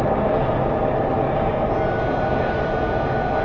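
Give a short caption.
Subway train running, heard from inside the car.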